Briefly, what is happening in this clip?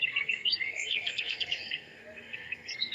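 Small birds chirping and twittering in quick runs of high notes.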